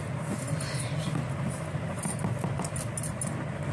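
Scattered light clicks and scratches of a cardboard box and scissors being handled, with a quick run of sharper ticks a little past halfway.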